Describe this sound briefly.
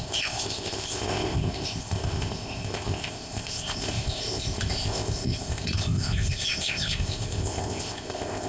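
Aviary budgerigars chirping and chattering, with wings flapping as birds flutter about.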